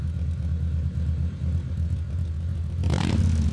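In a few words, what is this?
motorcycle engine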